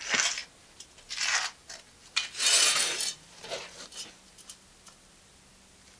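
A pencil scraping across a rough concrete subfloor in several strokes as a new layout line is drawn, the longest and loudest stroke about two and a half seconds in, with smaller scrapes and taps after it.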